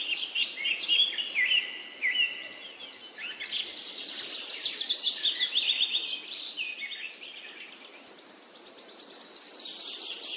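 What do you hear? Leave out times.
Songbirds chirping and trilling over a faint hiss, with a high, buzzy trill now and then.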